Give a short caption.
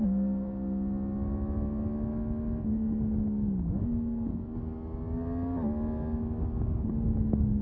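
Yamaha MT-10's 998 cc crossplane inline-four engine under hard riding, heard from onboard. Its pitch climbs and falls.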